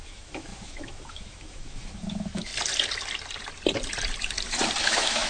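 Water from a plastic water jug's spigot splashing into a plastic camp sink and running down the drain. A few small clicks and knocks come first. The splashing starts about two and a half seconds in and gets louder near the end.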